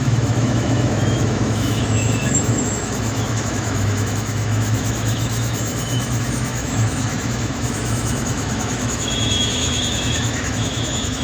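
Steady low hum with an even hiss of background noise, with one sharp click near the end.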